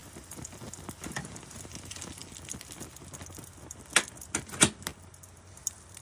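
Fire crackling with small ticks and a few sharp pops, the loudest of them about three and a half to four and a half seconds in.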